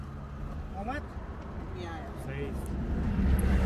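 Low vehicle engine rumble that grows louder about three seconds in, with a single sharp click at the very start and brief voices.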